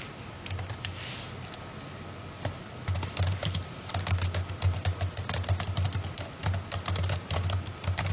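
Typing on a computer keyboard: a few scattered key clicks at first, then steady, rapid typing from about three seconds in.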